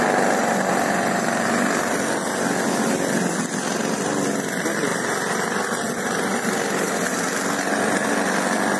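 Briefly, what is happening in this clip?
Petrol walk-behind rotary lawn mower running steadily at full throttle close by, pushed over patchy grass and bare soil.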